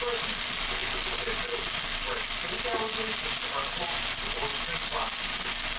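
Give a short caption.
Chicken pieces and snap peas sizzling in butter in a nonstick frying pan.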